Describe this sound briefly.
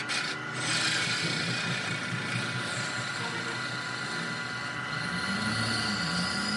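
Wood lathe running with a steady whine while a turning gouge cuts a spinning wooden vase blank, giving a continuous rough scraping as shavings come off, with irregular surges through the cut.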